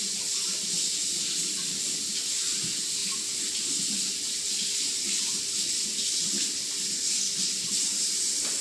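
Water running steadily from a tap into a sink for hand washing, then turned off near the end.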